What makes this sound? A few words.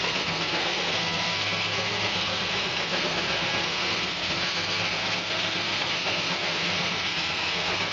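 sawmill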